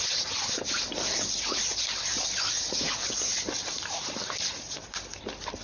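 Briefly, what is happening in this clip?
Hands rubbing together and moving close to the microphone.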